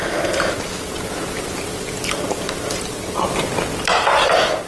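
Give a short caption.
Two people eating, with chewing and crunching sounds as they bite into rice wrapped in steamed pumpkin leaves. Spoons and chopsticks click against the bowls.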